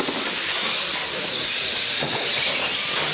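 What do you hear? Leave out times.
Radio-controlled monster trucks racing: the high whine of their electric motors and gears, rising and falling in pitch as the throttle changes.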